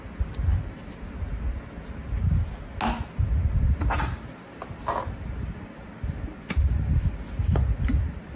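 Handling noise of aluminium drink cans and license-plate koozies being fitted together and set on a steel table: scattered sharp taps and clinks, the clearest in the middle and near the end, over a low rumble of hands moving.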